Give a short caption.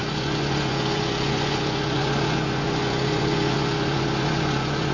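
Small engine of an ATV used as a dog-team training rig, running steadily at a constant low speed.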